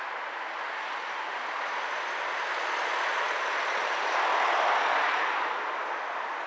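Steady hiss of road traffic, swelling louder about four and a half seconds in as a vehicle passes, then easing back.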